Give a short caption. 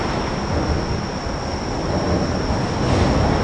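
Road traffic on a bridge: a steady rumble.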